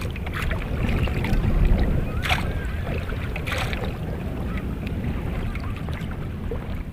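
Wind rumbling on the microphone and water lapping around a small pedal-powered water bike on open sea, with two short sharp knocks about two and a half and three and a half seconds in.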